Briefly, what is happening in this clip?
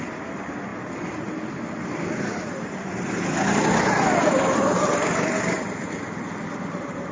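Several go-kart engines running as the karts lap the track.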